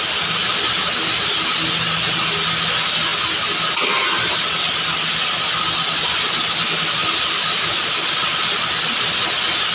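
Chicken deep-frying in a wide pan of hot oil, a steady sizzling hiss. A single sharp knock sounds about three and a half seconds in.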